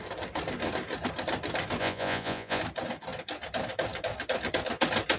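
A saucepan being shaken and slid back and forth on an electric coil burner, rattling and scraping against the coil in a dense run of rapid clicks that stops abruptly near the end.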